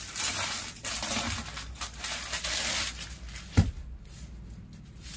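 Crinkling and rustling of crisp organza suit fabric and plastic packaging being handled and unfolded for about three seconds, then a single thump a little before three and a half seconds in, followed by fainter rustling.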